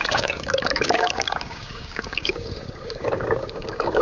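Lake water sloshing and gurgling over a half-submerged camera's microphone, with bubbling as it goes under the surface near the end.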